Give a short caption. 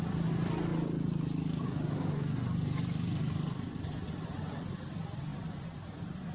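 Road traffic passing: motor vehicles' engine rumble swelling and fading as they go by.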